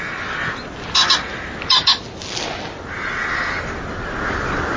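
Rooks cawing: two short double calls about a second and two seconds in, over a steady background hiss.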